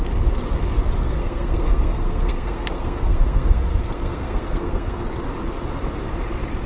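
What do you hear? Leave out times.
Ride noise of an early-1990s Bianchi Alante mountain bike rolling along a road: a steady low rumble of wind and road noise that swells and eases, with a few light clicks.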